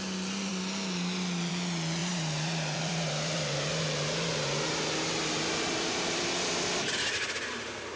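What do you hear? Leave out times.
Competition pulling engine under full throttle on a pull.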